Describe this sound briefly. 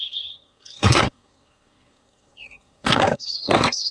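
Sharp clacks and taps of small plastic and wire pieces being picked up and set down, about fifteen separate knocks at uneven intervals, with short bird chirps between them.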